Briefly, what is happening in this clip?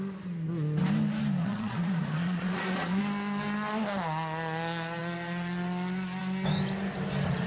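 Competition cars' petrol engines revving hard through a bend, the pitch climbing and dropping with each gear change and lift-off.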